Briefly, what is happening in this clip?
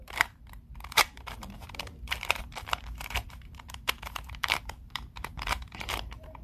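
Rubik's Cube being twisted: a quick, irregular run of plastic clicks and scrapes as its layers turn, with a few sharper snaps standing out.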